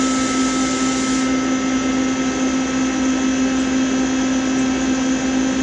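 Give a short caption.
CNC milling machine running, first with a steady whine.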